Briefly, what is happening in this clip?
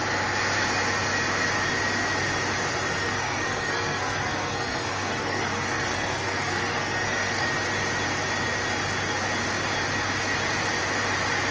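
Wirtgen 2100 DCR cold milling machine running at close range while milling: a loud, steady machine noise with a constant low hum and a high whine.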